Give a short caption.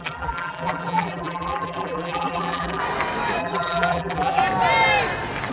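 Large stadium tennis crowd between points: many voices chattering and calling out over one another, with a few shouts standing out.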